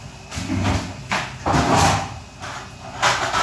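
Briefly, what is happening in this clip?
A kitchen knife and a cucumber are handled over a metal tray.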